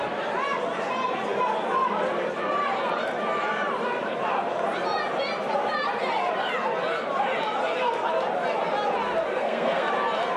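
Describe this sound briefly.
Boxing-match spectators, many voices talking and calling out over one another in a steady din.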